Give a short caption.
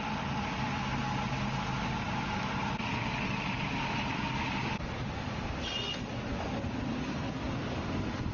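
Motor traffic on a street, with a vehicle engine running close by as a steady low hum under a constant haze of road noise.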